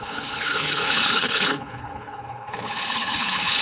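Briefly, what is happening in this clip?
Wood lathe motor running steadily while a turning tool cuts into a spinning spalted birch bowl blank.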